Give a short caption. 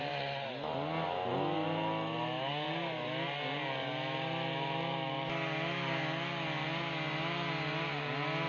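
Stihl two-stroke chainsaw running at high revs under load, rip-cutting a log lengthwise into planks. Its pitch dips and recovers again and again as the chain bogs in the cut.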